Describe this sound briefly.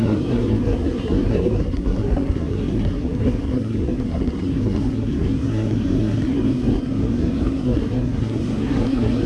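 Motorcycle engine running at a steady road speed under a dense rush of wind noise.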